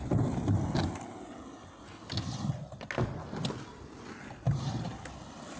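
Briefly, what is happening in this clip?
Skateboard wheels rolling over a concrete skatepark, broken by repeated sharp clacks and slaps of the board popping and landing.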